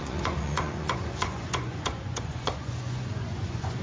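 Cleaver chopping through crisp-skinned roast pork onto a round wooden chopping board: sharp, even knocks about three a second, stopping about two-thirds of the way in.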